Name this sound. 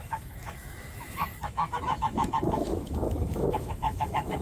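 goose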